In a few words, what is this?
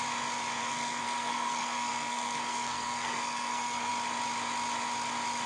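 hair dryer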